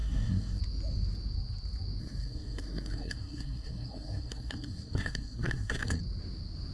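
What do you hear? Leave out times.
A steady high insect buzz carries on in the background, while a fish is unhooked and handled in a boat, giving scattered clicks and knocks.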